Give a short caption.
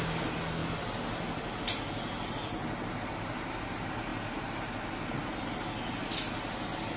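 A steady rushing hiss of workshop equipment.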